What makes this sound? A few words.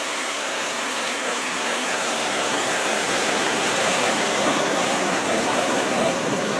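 ocean waves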